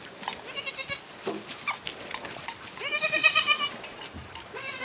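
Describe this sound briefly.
Goats bleating, a handful of separate wavering calls.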